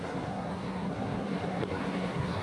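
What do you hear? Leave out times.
Northern Class 158 diesel multiple unit's underfloor diesel engines running with a steady low drone and wheel noise as the train moves away along the platform.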